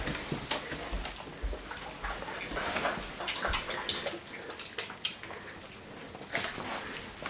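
Boston Terrier drinking from a bowl: a run of irregular wet lapping clicks, with a louder cluster about six seconds in.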